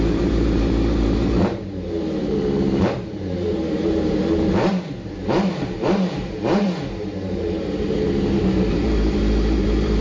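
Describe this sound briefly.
Honda CBR650F's inline-four engine firing up and idling steadily through its exhaust.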